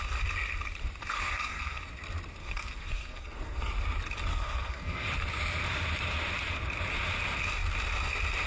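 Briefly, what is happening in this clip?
Skis scraping and hissing over packed snow on a downhill run, swelling and fading with each turn, over a steady low rumble of wind buffeting the microphone.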